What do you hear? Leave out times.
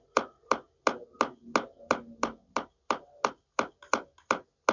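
Plastic toy knife tapping over and over on a plastic toy tomato and cutting board.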